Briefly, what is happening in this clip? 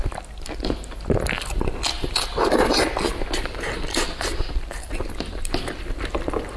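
Close-miked eating of rice noodles with chopsticks.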